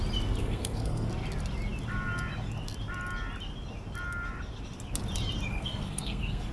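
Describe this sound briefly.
Outdoor woodland ambience with birds calling, under small clicks and rattles from a trail camera and its gear being opened and handled.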